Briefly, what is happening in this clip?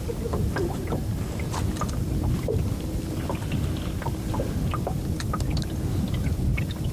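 Small waves lapping against the hull of a small open boat, with a low rumble of wind and a scattering of light clicks and knocks.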